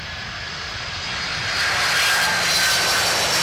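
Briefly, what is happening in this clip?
Boeing 767-300 airliner's jet engines on landing. On approach a whine with high steady tones grows louder.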